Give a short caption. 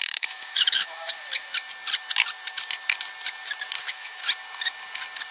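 Irregular clicks, taps and light rattling of small metal parts and tools handled on a workbench while a shop vacuum's electric motor is put back together.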